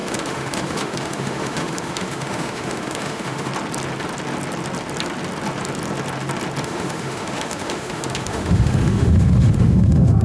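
Steady rain falling, with many small drop ticks; a low rumble of thunder swells in near the end.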